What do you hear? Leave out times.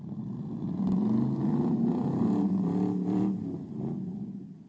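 Pickup truck engine revving hard while its tyres spin in deep mud, stuck and being pulled out on a tow strap.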